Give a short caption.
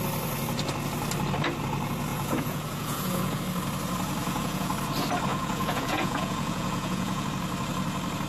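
JCB 3DX backhoe loader's diesel engine running steadily while it digs and loads soil.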